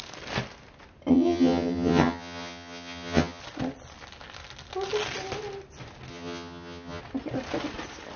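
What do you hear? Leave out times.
Clear plastic garment bag crinkling and crackling as a packaged T-shirt is handled and opened, in irregular sharp rustles with short pauses.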